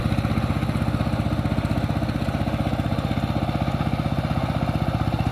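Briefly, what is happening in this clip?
Single-cylinder diesel engine of a two-wheel power tiller chugging steadily with a rapid, even beat, under load as it pulls the tiller through flooded paddy mud.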